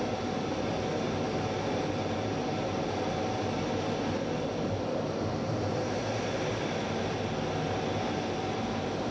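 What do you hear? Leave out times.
Cockpit noise of an A-10 in flight, heard inside the canopy: a steady, loud rush of airflow and the running of its twin General Electric TF34 turbofan engines, with a few steady whining tones through it.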